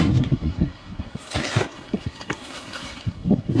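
Thin plastic carrier bag crinkling and rustling as a hand rummages inside it and draws out a small box. The rustle is loudest in the first second, with a sharper crinkle about one and a half seconds in, then fainter scattered crackles.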